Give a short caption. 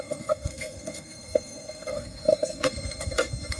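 Small plastic knocks and rustles from handling the black plastic end cap of a tractor's air-filter housing.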